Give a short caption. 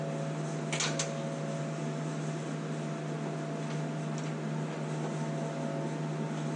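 Scattered sharp clicks and taps from hand tools and wire connectors being worked on the ultrasonic cleaner's stainless steel housing, over a steady low hum.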